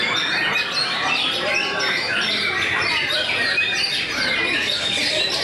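Several white-rumped shamas singing at once: a dense, unbroken tangle of rapid whistled glides and chattering phrases overlapping one another.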